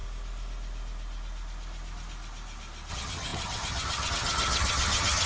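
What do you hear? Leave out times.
Audi 100 C4's 2.3-litre AAR inline-five petrol engine idling steadily.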